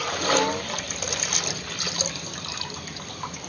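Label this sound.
pouring liquid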